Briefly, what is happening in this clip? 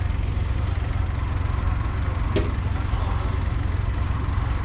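A 1964 Fordson Dexta's 2.4-litre three-cylinder diesel engine running at a steady idle, a low, even drone.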